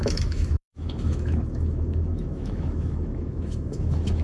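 Steady low hum of an idling boat engine, with faint scattered clicks; the sound drops out completely for a moment about a second in.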